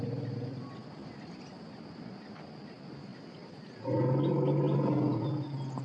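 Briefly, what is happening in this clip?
African elephant giving a low, pitched rumble.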